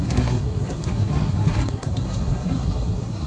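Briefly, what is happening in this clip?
Car cabin noise while driving: a steady low engine and road rumble, with several brief louder surges of noise spread through.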